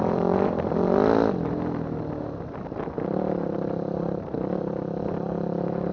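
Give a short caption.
Off-road vehicle engine running under changing throttle, its pitch rising and falling as it climbs the trail.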